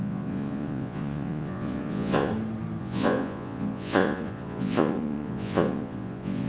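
Kitchen knife chopping fresh pineapple into chunks on a wooden cutting board: six firm chops, a little under one a second, starting about two seconds in.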